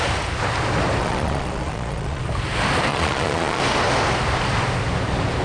Sound of the waves
Zoom H2n MS+XY
福建省 (Fujian), Mainland - Taiwan Border